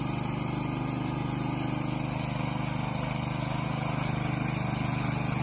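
Small air-cooled petrol engine of a walk-behind mini power weeder running steadily under load as its rotary tines churn through wet mud.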